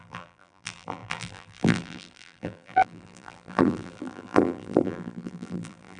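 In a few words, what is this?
dog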